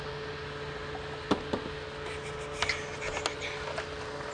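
A steady mechanical hum with a constant tone, with a few light clicks and knocks from objects being handled, the sharpest about one and a half seconds in.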